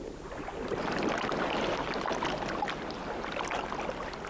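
Water sloshing and splashing, with irregular small clicks and crackles through it.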